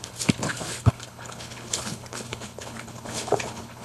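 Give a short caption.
A litter of Labradoodle puppies eating together from a stainless steel pan: a busy, irregular patter of small licks, smacks and clicks as they lap and chew, over a low steady hum.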